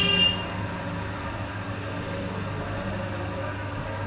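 A brief high-pitched tone in the first half second, then steady low hum and hiss of room noise.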